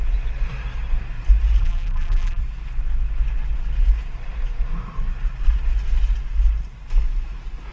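Mountain bike rolling fast down a dirt trail: wind buffeting the microphone over the rumble of tyres on packed dirt, with a couple of sharp knocks from the bike over bumps.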